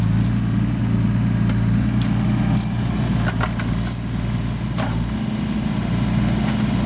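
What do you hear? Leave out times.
Bobcat 325 mini excavator's diesel engine running steadily while the boom and bucket work, with scattered clatter and scraping of gravel from the bucket digging the pile.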